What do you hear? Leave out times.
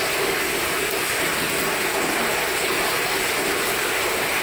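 Steady rushing, water-like noise of soybean steaming drums.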